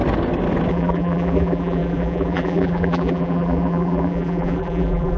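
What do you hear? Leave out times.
Bobcat loader's engine running steadily, a continuous even drone with a low rumble underneath.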